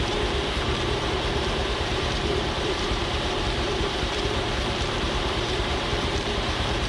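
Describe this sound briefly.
Clapboard mill running: a circular saw on its travelling carriage cutting clapboards from a log bolt turning in the mill. A loud, steady mechanical din.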